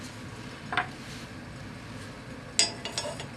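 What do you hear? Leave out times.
Light glass clinks as a glass funnel is handled in the ground-glass neck of a round-bottom flask.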